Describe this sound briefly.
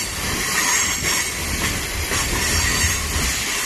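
Royal Gorge Route Railroad passenger train rolling along the track: steady rumble and rail noise of the cars' wheels, with some wheel squeal as the train rounds a curve.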